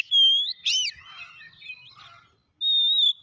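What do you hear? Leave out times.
Oriental magpie-robin (kacer) singing.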